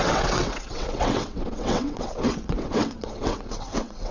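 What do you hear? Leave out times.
Close-up crunching of a slab of soft, snowy ice as it is bitten and chewed: a dense run of rapid, irregular crunches.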